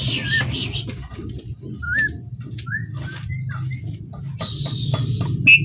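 Asian pied starling (jalak suren) calling: harsh, hissing chatter near the start and again about four and a half seconds in, with short slurred whistles in between. A brief sharp high note about five and a half seconds in is the loudest sound.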